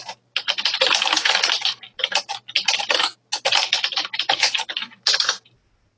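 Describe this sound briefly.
Typing on a computer keyboard in quick runs of keystrokes.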